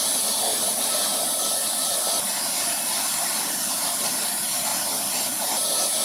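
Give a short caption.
Shaper Origin handheld CNC router running with a steady high-pitched whine while its bit engraves a butterfly outline into a wood panel.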